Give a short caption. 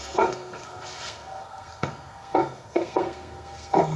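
About half a dozen irregular, sharp plastic clacks and light knocks from a sugar dispenser being shaken and tipped over a ceramic plate to sprinkle sugar onto banana for turon.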